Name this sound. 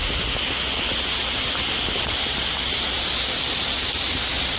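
rain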